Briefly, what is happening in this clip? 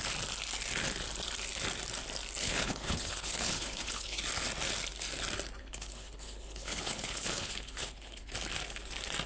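A plastic bag worn as a glove crinkling and rustling continuously and irregularly as a hand kneads wet ground meat with vinegar marinade in a plastic bowl.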